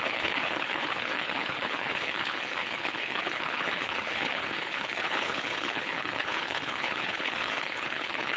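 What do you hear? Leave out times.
Heavy rain falling steadily on wet paved ground: a dense, even hiss of splashing drops.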